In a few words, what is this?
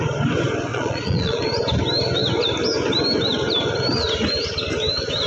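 birds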